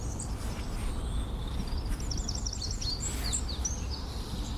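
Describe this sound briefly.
Many small birds singing and chirping, short calls and trills overlapping throughout, over a steady low rumble.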